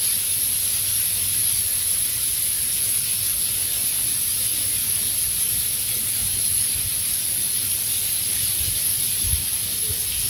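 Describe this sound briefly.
Steady rushing hiss of a tall, thin dry-season waterfall falling down a rock face, with a steady high-pitched whine above it.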